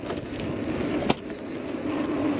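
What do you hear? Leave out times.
Bicycle tyres rolling over a paved street.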